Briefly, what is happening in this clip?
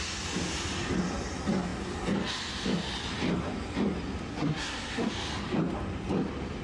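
LNER B1 4-6-0 steam locomotive No. 61306 pulling away with its train: exhaust beats from the chimney that come faster as it gathers speed, over a steady hiss of steam from around the cylinders.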